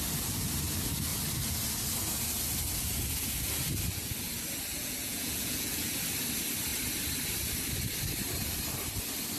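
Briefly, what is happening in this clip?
Steady hissing noise.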